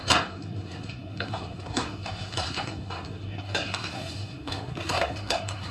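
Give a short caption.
Crinkling, crackling and clicking of clear plastic wrapping being peeled off a small cardboard product box while it is handled.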